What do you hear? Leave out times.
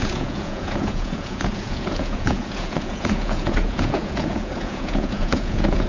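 Mountain bikes climbing a dirt trail covered in dry leaves, heard from a camera on one of the bikes: a steady rumble of tyres and rattling with many small clicks and knocks.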